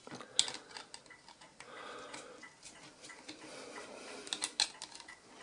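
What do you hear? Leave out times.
Small metallic clicks and clinks of a screwdriver working screws out of the spring-loaded end plate of an Odhner 239 pinwheel calculator's result register, with a loose screw clinking onto a stainless steel tray.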